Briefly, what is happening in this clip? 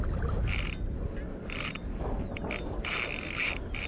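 Spinning reel's drag giving line in short buzzing bursts, about six of them, some longer than others: a hooked Chinook salmon pulling line off the reel. A low rumble sits underneath.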